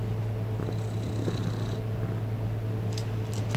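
Domestic cat purring faintly, with a few small clicks near the end.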